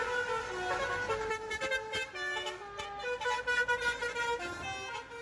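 Truck horns sounding a quick run of notes that step up and down in pitch like a tune, then one steady horn tone starting near the end.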